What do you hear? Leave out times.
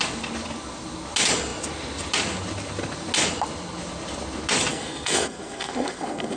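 Chihuahua puppies playing with toys.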